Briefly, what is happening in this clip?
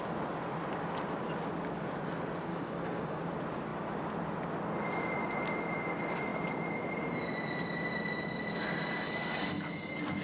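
Steady rushing background noise with a low hum under it.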